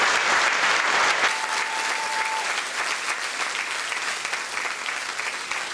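Audience applauding, loudest at first and slowly easing off, with a short held note about a second in.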